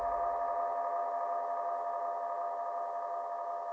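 The final sustained chord of a disco fox dance track ringing out and slowly fading after the last hit, the bass dying away about a second in.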